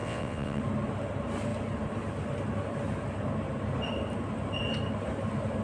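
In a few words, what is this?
background noise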